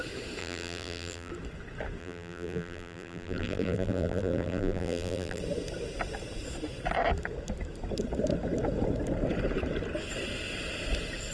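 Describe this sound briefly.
Scuba diver breathing through a regulator underwater.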